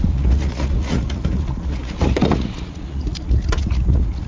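A boat's outboard motor running steadily at trolling speed, with a few short knocks over it.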